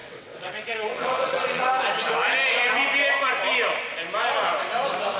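Indistinct voices of young men talking and calling out in a sports hall, with one louder, higher-pitched call about two and a half seconds in.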